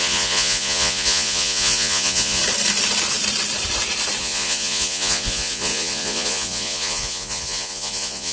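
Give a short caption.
Two MIG welding torches on a double-head automatic seam welder crackling and spitting steadily as they lay circular welds around a steering shaft.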